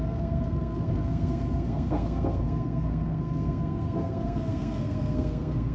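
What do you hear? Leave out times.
Eurotram tram running on its rails.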